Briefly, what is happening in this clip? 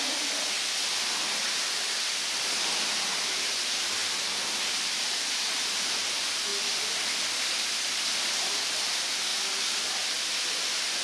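Steady, even rushing hiss with no breaks, and faint voices here and there beneath it.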